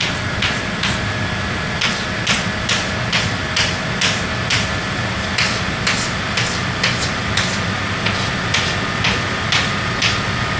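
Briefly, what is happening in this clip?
Chalk tapping on a chalkboard, making tick marks along a graph's axes.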